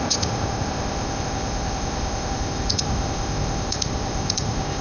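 Computer mouse clicking faintly, four times, the last three each as a quick pair of clicks, over a faint background hiss.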